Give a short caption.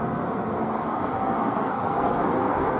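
The four GEnx-2B engines of a Boeing 747-8 Intercontinental climbing out after takeoff, heard from the ground.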